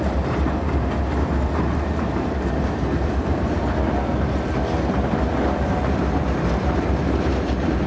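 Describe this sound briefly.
Alaska Railroad passenger train rolling slowly across a wooden trestle, its wheels clacking over the rail joints over a steady low rumble.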